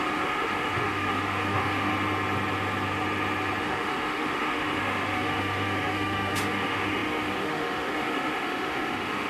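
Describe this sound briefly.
Sajo milling machine running steadily after being switched on: an even motor and gearbox hum with a few steady whining tones.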